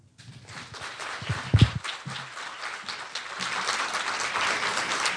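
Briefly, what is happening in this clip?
Audience applauding.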